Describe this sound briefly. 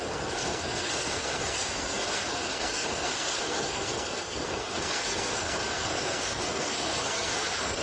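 Passenger train running along the line, heard at an open carriage window: a steady, loud rushing of wheels on the rails, the carriage and air moving past.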